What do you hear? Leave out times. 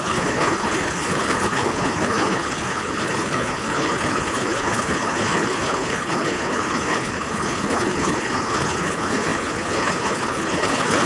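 Yamaha YZF600R Thundercat's inline-four engine running at steady highway speed, with wind rushing over the microphone.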